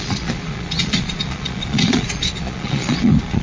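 Large cardboard box being handled and turned over on a concrete floor: scattered knocks, scrapes and clicks, with two louder thumps about two and a half and nearly three and a half seconds in. Near the end a box cutter slices the packing tape. A steady low hum runs underneath.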